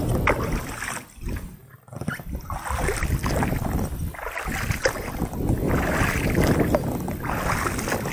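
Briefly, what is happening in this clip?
Oars of an inflatable rowboat dipping and splashing through calm water in repeated rowing strokes.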